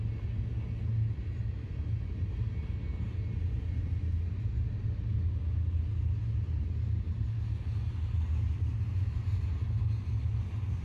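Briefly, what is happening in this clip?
Mixed freight train cars rolling past, a steady low rumble of steel wheels on the rails.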